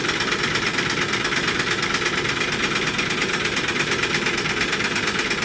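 Claw machine rapidly taking on credits: a fast, even mechanical clatter of clicks that runs without a break while the credit counter climbs.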